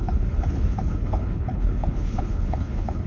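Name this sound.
turn signal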